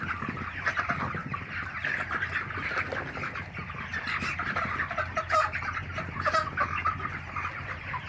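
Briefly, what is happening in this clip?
A large, crowded flock of white chickens calling all at once: a steady, dense chatter of clucks and peeps, with a few louder squawks standing out.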